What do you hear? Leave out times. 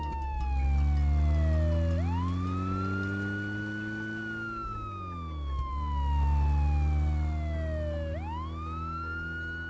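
Police car siren wailing: each wail rises quickly, holds briefly.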